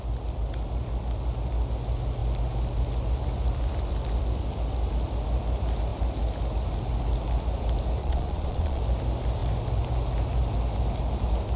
Soundscapes > Nature
Epping Forest ambience, Essex - UK
Forrest ambiance recording from Epping Forrest, Essex, UK. 6/1/26